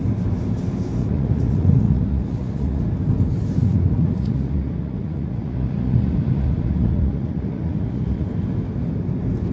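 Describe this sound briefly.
Car interior while driving: steady low engine and road rumble.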